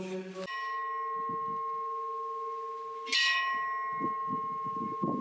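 A church bell struck twice, the first strike just under a second in and the second about two and a half seconds later. Each strike rings on with a steady hum that lasts until the next.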